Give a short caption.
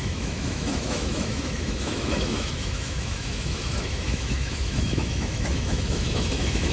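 Freight train of steel coal hopper cars rolling past close by: a steady rumble of wheels on rail with repeated clicks from the wheels.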